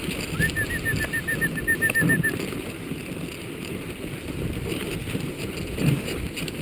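Dog sled moving along a packed snow trail behind a husky team: a steady rough rumble of the sled and team over the snow. About half a second in, a quick even run of about a dozen short high peeps lasts some two seconds.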